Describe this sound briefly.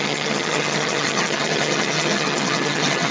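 Helicopter engine and rotor running steadily on the ground: a loud, unbroken drone with a rapid chop.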